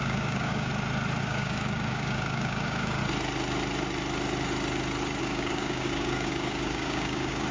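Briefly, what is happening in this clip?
Engine of a WoodMaxx SM-26e portable band sawmill running steadily while the saw head makes a pass along a log. Its tone shifts abruptly a few times.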